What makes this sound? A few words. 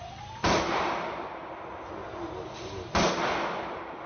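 gunshot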